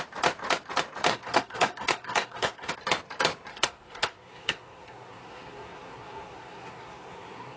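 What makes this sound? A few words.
power hammer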